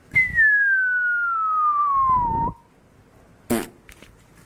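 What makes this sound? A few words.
whistle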